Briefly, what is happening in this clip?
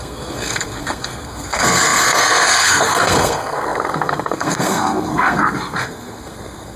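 A glass storm door being unlatched and opened to let a dog out.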